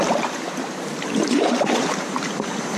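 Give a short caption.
Paddle strokes in river water from a canoe or kayak.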